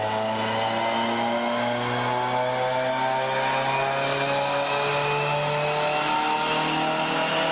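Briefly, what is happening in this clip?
1991 Honda CRX's 1.6-litre four-cylinder engine on a chassis dynamometer.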